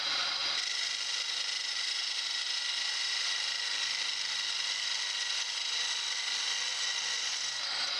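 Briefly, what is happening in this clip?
Homemade belt-driven wood lathe running steadily while a chisel held on the tool rest cuts a spinning wooden spindle; the scraping of the cut swells and drops in long passes over a steady whine.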